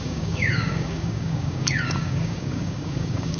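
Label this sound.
animal call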